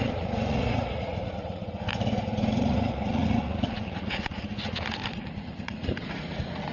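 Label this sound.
car engine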